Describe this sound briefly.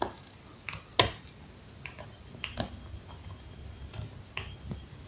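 A dog gnawing on a bone: irregular clicks and cracks of teeth on bone.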